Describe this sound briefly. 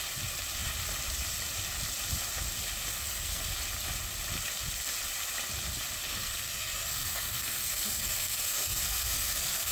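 Water jets of a dry-deck fountain rising and falling back onto stone paving.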